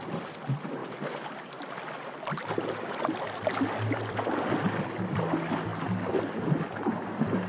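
Shallow stream rushing over rocks right at the microphone, with splashing that picks up about two and a half seconds in as a person wades past towing a kayak through the water.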